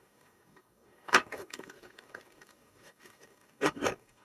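Handling clatter while wiring a switchboard: a few short, light knocks as the plastic socket panel is shifted against its wooden box and the phase wire is fitted to the MCB with a screwdriver. The loudest knock comes about a second in, with another pair near the end.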